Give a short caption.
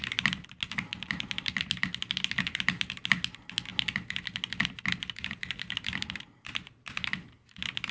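Fast touch-typing on a KBDFans Tiger Lite mechanical keyboard, an unfoamed plastic-case board with lubed and filmed Alpaca V2 linear switches and GMK ABS keycaps. It is a steady stream of keystrokes at about 115 words a minute.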